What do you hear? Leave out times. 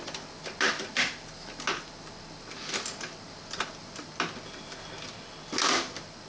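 Plastic casing of a Sony CFS-W600 double-cassette boombox being handled, giving irregular sharp clicks and knocks.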